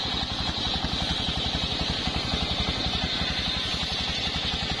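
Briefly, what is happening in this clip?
Large table circular saw with an 85 cm blade ripping a sengon plank, over the steady running of the stationary engine that drives it by belt.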